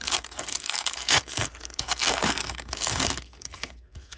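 1989 Score baseball card pack wrapper being torn open and crinkled by hand, with dense crackling for about four seconds before it goes quiet.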